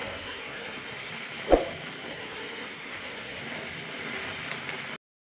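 Steady hiss of a gas stove burner under a pan of milk tea, with a single sharp knock about one and a half seconds in. The sound stops abruptly near the end.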